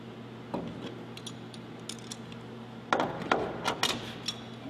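Small metal clicks and clinks of Cleco fasteners and Cleco pliers being handled against an aluminium flaperon. A run of louder sharp clicks and snaps starts about three seconds in as the pliers set a Cleco.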